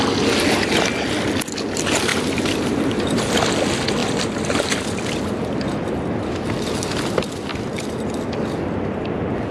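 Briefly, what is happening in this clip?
Steady wind noise on the microphone, with scattered light clicks and knocks from handling fishing gear in the boat.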